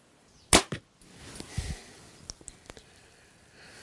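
A 65-pound compound bow firing a carbon arrow: a sharp crack of the string at release about three-quarters of a second in, followed a fifth of a second later by a second, quieter crack. The arrow, a 371-grain Micro Ventilator LT, leaves at 312 feet per second.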